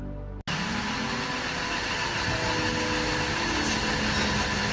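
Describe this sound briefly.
Heavy mining machinery at work as an electric rope shovel loads rock into a large haul truck.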